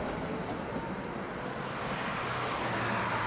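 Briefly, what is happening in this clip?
City street traffic on a tram route, with vehicles passing.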